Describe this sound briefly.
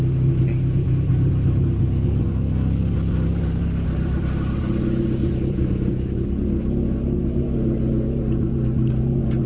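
Car engine idling steadily with all its electrical loads switched on. Its low hum shifts slightly a few times, and there are a few faint clicks.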